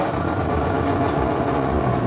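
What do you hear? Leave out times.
A drift car's engine running steadily, with people talking around it.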